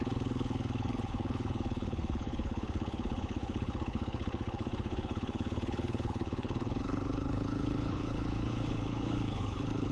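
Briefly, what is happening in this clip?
Husqvarna FE350 four-stroke single-cylinder dirt bike engine running under way, its revs rising and falling as it is ridden.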